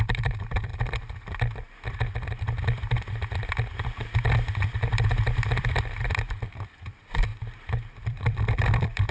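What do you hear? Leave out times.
Downhill mountain bike running fast over a bumpy dirt trail, heard from a helmet camera: a loud continuous rumble of wind on the microphone with constant rattling and knocks from the bike and trail.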